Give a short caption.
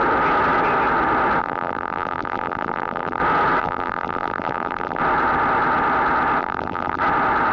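RC model ZTZ99A tank standing still with its engine-sound unit running, a loud, steady idling drone heard right next to the on-board camera.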